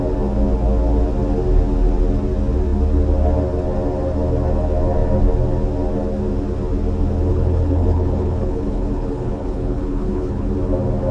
quarry, Marušići, Croatia - void voices - stony chambers of exploitation - borehole
air, wind, sand and tiny stones, broken reflector, leaves, flies, birds, breath, words and ... voices of a borehole